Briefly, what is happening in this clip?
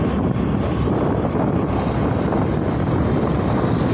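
Wind rushing over the microphone of a moving Honda Activa scooter, with its single-cylinder engine running underneath.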